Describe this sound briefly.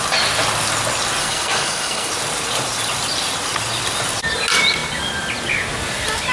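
Outdoor campsite ambience: birds chirping and faint distant voices over a steady background hum.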